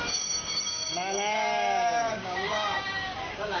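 A person calling out "มาเลย" ("come on") in one long drawn-out voice that rises and then falls in pitch, with more talk after it. A high steady tone lasting about a second comes just before the call.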